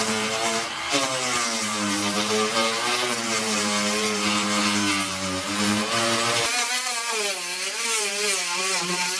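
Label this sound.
rotary tool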